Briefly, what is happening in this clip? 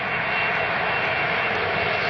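Boeing 747-400 freighter's four jet engines at climb-out power as it passes low overhead.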